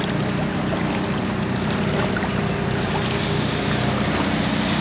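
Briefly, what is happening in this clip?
A pump's motor runs steadily with a low hum, likely pumping out floodwater through the discharge hose. Water sloshes and splashes now and then around wading boots.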